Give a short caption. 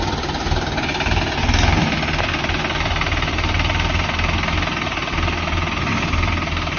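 Diesel engines of a Mahindra tractor and a JCB 3DX backhoe loader running steadily while the tractor reverses its trailer, with scattered knocks.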